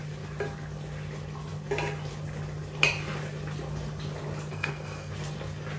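A few scattered light knocks and clinks of kitchen utensils, the loudest about three seconds in, over a steady low hum.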